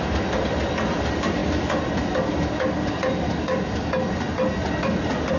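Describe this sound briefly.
Roll-to-sheet laminated sheet separator machine running steadily as it separates laminated prints from the roll.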